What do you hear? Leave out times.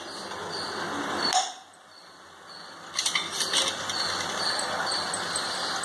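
A steel spoon clinking and scraping against a nonstick kadai holding hot oil, over a steady hiss.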